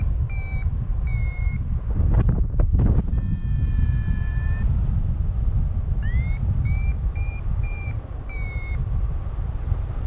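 Paragliding variometer beeping: an upward chirp running into short quick beeps, a longer steady tone a few seconds in, then another chirp and run of beeps, the climb signal of rising in a thermal. Loud wind rushes on the microphone throughout.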